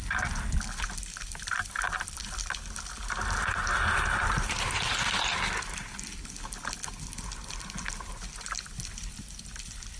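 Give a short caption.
Underwater sound picked up by a camera in its housing while diving.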